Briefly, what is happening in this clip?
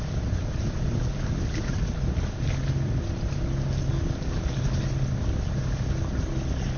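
Steady wind noise on the microphone over a canoe on choppy water, with a low steady hum underneath.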